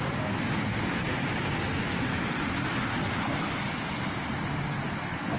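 City road traffic: cars passing on a multi-lane avenue, a steady rush of tyres and engines that eases a little toward the end.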